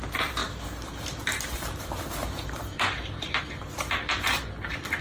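Scattered light rustles and soft clicks of hands handling cross-stitch kit materials and a vinyl-fronted zippered project bag on a tabletop.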